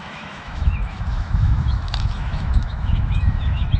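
A hand dandelion weeder being pushed and levered into lawn soil to dig out a dandelion with a stubborn sideways root: irregular low thuds and scraping of soil and turf, starting about a second in.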